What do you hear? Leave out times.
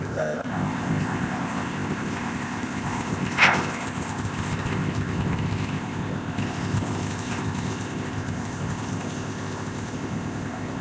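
Street noise of running motor vehicle engines with a low steady rumble, under indistinct background voices.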